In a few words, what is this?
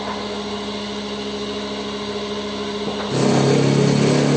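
power tool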